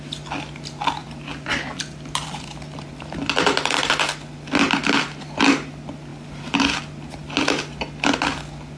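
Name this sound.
ice chewing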